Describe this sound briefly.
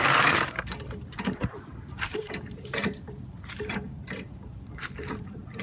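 Car jack being worked to raise the car a little higher: irregular metallic clinks and knocks.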